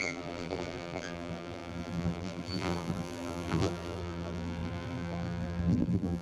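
An engine running steadily at a low, even pitch, strongest in the second half, with two sharp knocks near the middle.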